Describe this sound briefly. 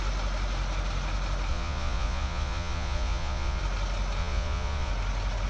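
Engine of a 1983 International 1754 dump truck idling steadily, with an even low pulsing beat.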